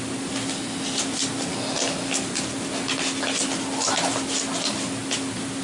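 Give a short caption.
Paper being handled and folded on a table: scattered soft rustles and light taps, over a steady low hum.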